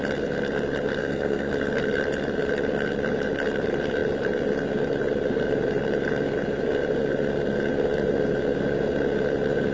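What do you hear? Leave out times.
A steady engine drone with a constant high whine over a low hum. It holds one pitch throughout, with no revving.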